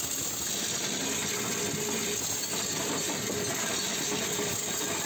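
Coinstar coin-counting machine running as 1-, 2- and 5-cent euro coins pour through it: a continuous, even rattle of coins clinking and tumbling in the sorter while they are counted.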